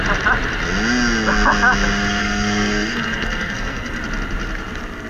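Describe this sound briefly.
Moped engine running steadily at high revs under way, with short throttle blips that rise and fall in pitch half a dozen times.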